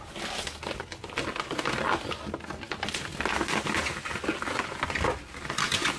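Large sheets of paper in a paper sleeve being lifted and handled, rustling and crinkling irregularly from about half a second in.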